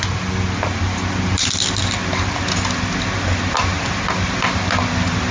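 Small plastic toy spoons and dishes being handled: a short burst of clattering about one and a half seconds in, then a few single light clicks near the end, over a low steady hum.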